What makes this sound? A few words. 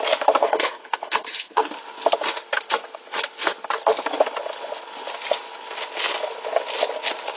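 dog claws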